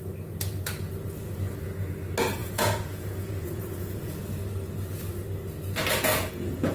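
A few sharp clinks of a metal spatula knocking against a steel wok, the two loudest about two and a half seconds in, over a steady low hum, with a short rustle near the end.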